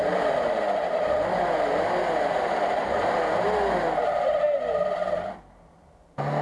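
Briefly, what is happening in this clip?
A UAZ off-roader's engine is revved hard, its pitch rising and falling, as its wheels spin in deep mud.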